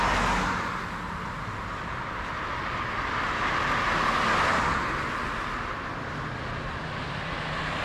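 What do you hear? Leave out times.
Road traffic on a wet road.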